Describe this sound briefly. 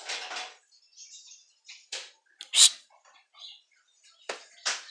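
Two puppies play-fighting on a concrete floor: a string of short, sharp scuffling noises.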